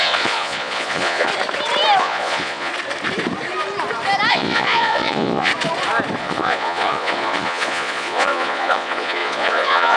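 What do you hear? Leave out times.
Voices of players and spectators shouting and calling out across an open football pitch during a youth match, with many voices overlapping.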